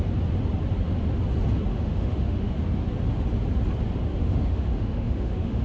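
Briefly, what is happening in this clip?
Steady engine and road noise inside the cab of a Ford E250 van cruising on the highway, mostly a low rumble.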